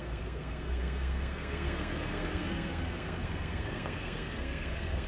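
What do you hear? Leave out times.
Steady low rumble and hiss of background noise.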